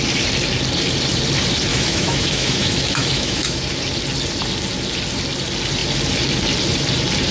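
Scallops sizzling in a stainless steel pan of bubbling lemon-butter and broth sauce: a steady frying hiss, with two sharp ticks about three seconds in.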